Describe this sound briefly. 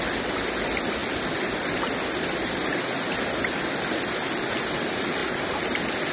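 Shallow river water flowing and rippling over stones close to the microphone, a steady rushing sound.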